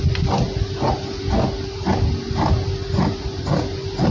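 Tailor's scissors snipping through printed fabric in a steady run of cuts, about two a second, over a steady hum.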